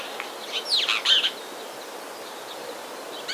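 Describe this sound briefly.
Birds calling.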